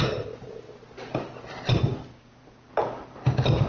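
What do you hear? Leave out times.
Marking knife scoring wood against the steel blade of a combination square.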